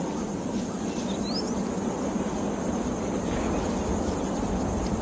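Savanna ambience: a steady high-pitched insect drone over a low hiss, with one short rising high chirp about one and a half seconds in.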